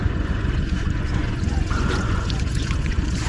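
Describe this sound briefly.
Steady low rumble in a small aluminium fishing boat.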